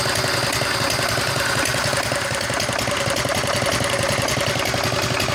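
Single-cylinder diesel engine, converted from four-stroke to a two-stroke cycle scavenged through its intake and exhaust valves, running at a steady speed with an even rhythm of firing strokes. A shop vac pushing the scavenging air through the engine runs steadily underneath.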